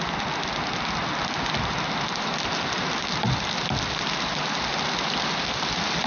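Rain falling steadily, an even hiss, with a few heavy drops striking close by as sharp taps, three of them in the second half.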